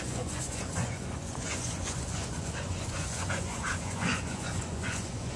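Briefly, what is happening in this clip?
Two dogs play-fighting: scuffling, panting and short whines and yips.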